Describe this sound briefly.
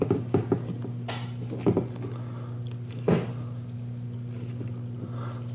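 Small clicks and knocks of drone frame parts being handled: a knurled aluminium standoff pressed through a TPU mount.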